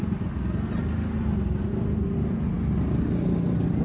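Road traffic: vehicle engines running close by as a steady low rumble.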